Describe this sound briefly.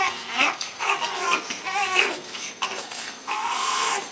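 Pug puppies whining in a string of short, high-pitched, wavering cries.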